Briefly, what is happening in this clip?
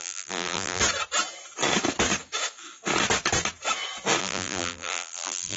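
Threaded plastic PVC fitting being screwed into a steel sump pump's discharge port.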